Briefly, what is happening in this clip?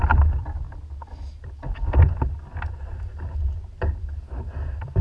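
Knocks, clatter and low thumps against a plastic sit-on-top kayak as the person in it shifts and reaches toward the bow.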